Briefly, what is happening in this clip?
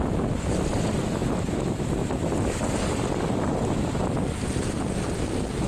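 Steady rushing noise of wind on the microphone, mixed with the wash of moving water in swirling tidal currents.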